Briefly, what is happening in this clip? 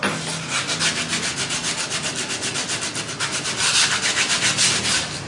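Sandpaper rubbed by hand in rapid back-and-forth strokes over a wooden board, sanding a hardened super-glue-and-cotton screw-hole filling flush.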